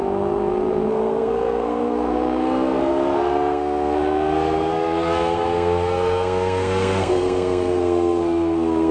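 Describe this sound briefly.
Honda CBR250RR's parallel-twin engine through an R9 GP stainless steel exhaust, under way.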